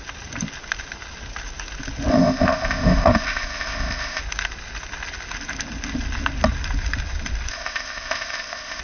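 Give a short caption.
Underwater sea noise heard through a camera housing: a faint steady hiss full of scattered small crackles.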